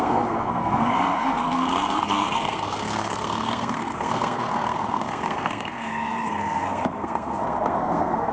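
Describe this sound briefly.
Classic Porsche 911 rally car's engine revving hard, its pitch climbing and dropping again several times as it is driven around a loose gravel test, with its tyres crunching and scrabbling on the gravel.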